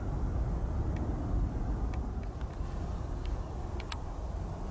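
Low, steady rumble of jet airliner engines at a distance, slowly fading, with a few light clicks and one sharper click about four seconds in.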